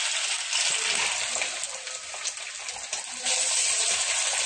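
Masala-coated fish pieces shallow-frying in very hot oil in a pan: a steady sizzle full of small crackling pops, which swells a little about three and a half seconds in.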